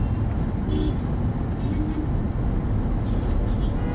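Steady low rumble of slow-moving city traffic and engine noise, heard from inside a car through a windscreen-mounted dashcam, with a few faint short tones about one and two seconds in.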